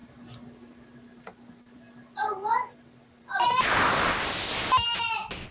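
A short high-pitched gliding cry a little over one and a half seconds in, then a louder, longer high-pitched cry lasting about two seconds over a rushing noise, heard through a video-call feed.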